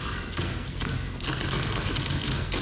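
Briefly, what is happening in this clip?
Keys being typed: a run of irregular, quick clacks over a steady low background hum.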